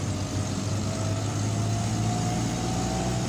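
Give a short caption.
Vehicle engine and road noise heard from inside a moving vehicle.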